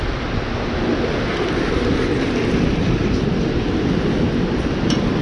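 Steady rushing of water pouring through a dam's open spillway gates and churning in the river below, heaviest in the low range.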